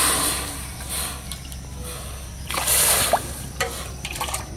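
Water poured from a steel bowl into an aluminium kadai, splashing loudly at the start and fading, with a second, shorter pour about three seconds in.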